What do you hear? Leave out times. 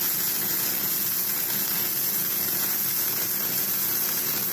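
MIG (GMAW) welding arc with 0.035 in ER70S-6 wire, running one continuous bead along the outside corner joint of two steel plates.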